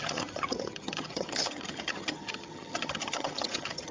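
Irregular light clicks and taps from hands handling parts in an engine bay, with one sharper click about one and a half seconds in.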